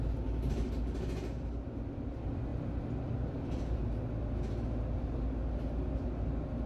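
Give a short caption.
City bus driving at speed, heard from inside the front of the passenger cabin: a steady low engine and road rumble with a faint whine, and a few brief rattles.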